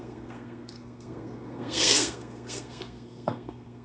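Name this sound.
noodle slurping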